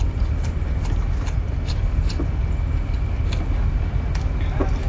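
A person eating: scattered short wet clicks of chewing and lip-smacking over a steady low rumble.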